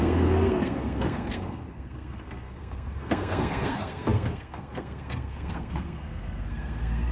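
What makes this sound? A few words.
garbage truck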